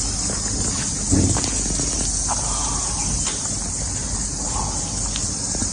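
Steady high-pitched insect chirring, with a few faint clicks and a soft low thump about a second in.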